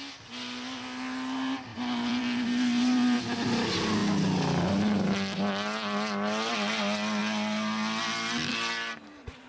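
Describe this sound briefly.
Two rally cars pass one after the other, each engine revving hard with drops in pitch as it lifts and shifts for the bends.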